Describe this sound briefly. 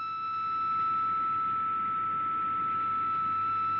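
MFSK picture transmission received on shortwave: one steady tone held at nearly one pitch, with shortwave hiss and a low hum under it, while the picture's dark rows are sent.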